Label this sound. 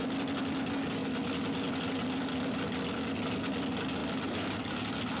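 car engine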